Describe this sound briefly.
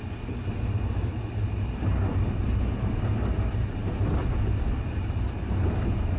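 Seoul Metro 2000-series electric train running along the rails, heard from inside the carriage: a steady low rumble of wheels on track that swells and eases a little.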